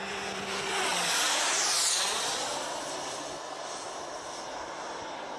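Radio-controlled model aircraft making a fast pass: its engine whine swells to a peak about one and a half seconds in and drops in pitch as it goes by, then settles to a steady, more distant drone.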